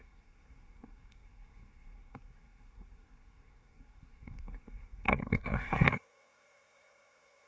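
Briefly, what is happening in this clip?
Scattered clicks and light knocks of hands handling a wakeboard, over a low rumble.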